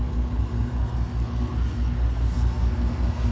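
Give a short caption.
CSX diesel freight locomotive approaching, its engine running with a steady low drone that grows gradually louder as it nears.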